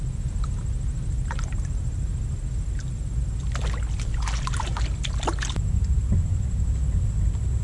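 Water splashing and dripping in a cluster of short bursts about three and a half to five and a half seconds in, as a hand releases a redfish into the water beside a kayak, over a low steady rumble.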